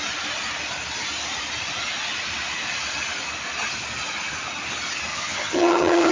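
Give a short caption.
Steady hiss of compressed air from a suction-feed paint spray gun.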